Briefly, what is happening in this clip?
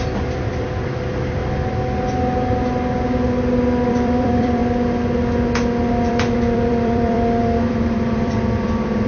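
A passenger train running along the rails, heard from inside its front end: a rumble with a whine of several tones that slowly falls in pitch.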